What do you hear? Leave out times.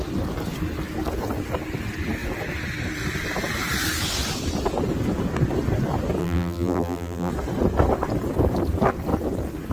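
Wind rumbling and buffeting on the microphone of a moving e-bike, with road and tyre noise on wet asphalt; the hiss swells up and fades several times.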